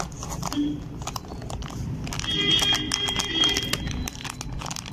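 Metallised plastic potato-chip packet crinkling and crackling as it is handled and folded open. For about a second and a half midway a high-pitched background sound rises over the crinkling.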